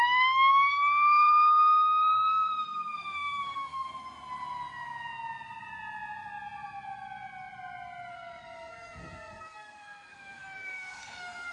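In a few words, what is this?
siren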